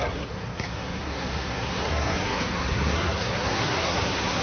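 Steady wash of surf on a beach, gradually growing a little louder, with wind gusting on the microphone.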